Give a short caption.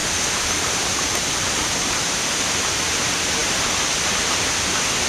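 Rushing water of a waterfall and its stream: a steady, even noise.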